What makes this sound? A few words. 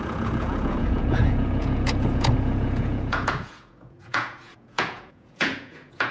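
knife chopping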